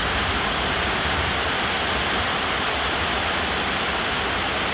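Steady hiss of background noise with no change in level, the noise floor that runs under the whole narration.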